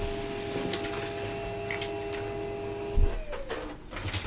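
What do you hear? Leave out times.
A steady mechanical hum of several tones.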